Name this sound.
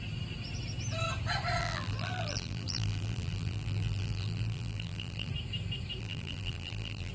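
rooster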